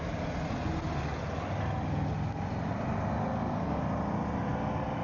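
A vintage Jowett car with a horizontally opposed petrol engine driving past on the road, its engine note rising and then falling away as it goes by.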